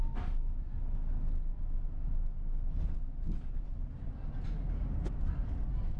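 Cabin noise of a New Routemaster diesel-electric hybrid double-decker bus on the move: a steady low rumble from the drivetrain and road, with a few short knocks and rattles from the body.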